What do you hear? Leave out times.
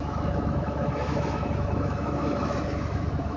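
Pin mill pulverizer running under load, grinding green plant material into powder.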